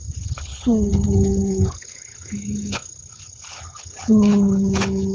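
Crickets trilling steadily, a thin high continuous note, with a voice over it making drawn-out calls that each slide down and then hold one steady pitch: a long one about a second in, a short one, and another long one near the end.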